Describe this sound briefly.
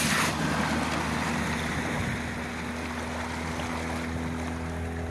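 Outboard motor of a small open boat running steadily at speed, a low even drone.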